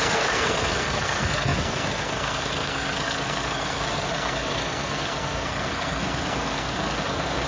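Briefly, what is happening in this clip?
Iveco Stralis 460's six-cylinder Euro 6 diesel engine idling steadily.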